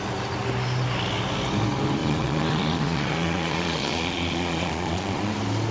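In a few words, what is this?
engine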